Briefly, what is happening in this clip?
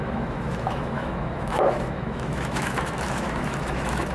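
Knocks and light plastic rustling as a bagged computer keyboard is gripped and handled in its cardboard box. There are two sharp knocks.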